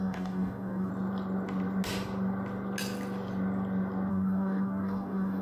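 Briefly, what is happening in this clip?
Eating sounds: a metal spoon and fork clinking now and then against a plate.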